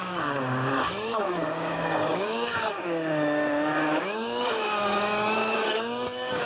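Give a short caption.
Electric blender motor pureeing cooked chicken with spice paste.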